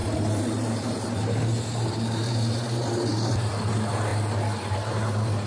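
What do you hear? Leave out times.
Electric model train locomotive running around its track: a steady hum from its small motor and wheels on the rails.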